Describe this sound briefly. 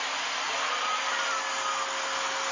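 CNC router spindle and dust-extraction vacuum running steadily: a continuous rushing hiss with a steady whine under it.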